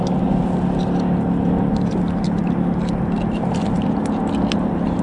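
A steady low hum, with faint scattered clicks and light water sounds as a bass is held in the water.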